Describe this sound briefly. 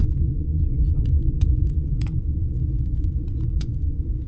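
A low, steady ambient rumble with a few faint, sparse clicks scattered through it.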